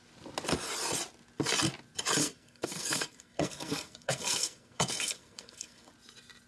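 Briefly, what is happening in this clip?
Potting mix being scooped with a hand scoop from a plastic tub and tipped into small square plastic pots: repeated gritty scraping and rustling of soil, broken by sharp clicks and knocks of the scoop against the plastic tub and pots.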